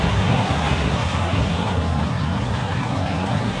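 Steady road traffic noise heard from a moving bicycle, with no single event standing out.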